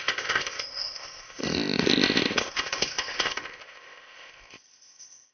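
Coins falling onto a pile of coins: a rapid run of metallic clinks with high ringing, thickest in a dense pour about one and a half to two and a half seconds in, then dying away.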